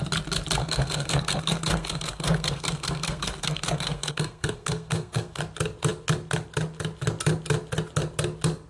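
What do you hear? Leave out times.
A wire hand whisk beating cream cheese batter in a glass bowl.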